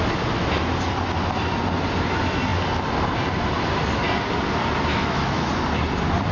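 Loud, steady rumble of city street traffic and heavy vehicle engines.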